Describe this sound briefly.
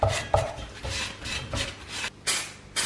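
A cloth rubs and wipes over bare sheet-steel parts of a Tonka T6 toy bulldozer, with light knocks as the metal parts are handled.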